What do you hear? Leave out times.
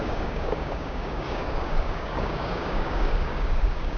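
Sea waves washing against a rocky shore, a steady surging hiss that swells and ebbs.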